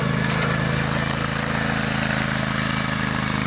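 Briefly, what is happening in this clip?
2013 Bob-Cat Predator Pro 61 zero-turn mower's engine running steadily as the mower drives and turns, with the tyres crunching over gravel.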